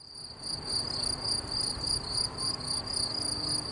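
Crickets chirping in a steady, even pulse of about four chirps a second, fading in from silence over the first second, over a low background rumble.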